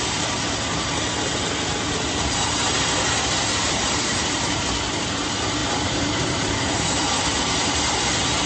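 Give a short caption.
Circular sawmill blade cutting through a large rain tree (trembesi) log.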